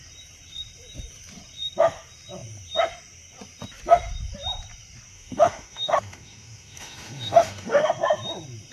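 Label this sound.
puppy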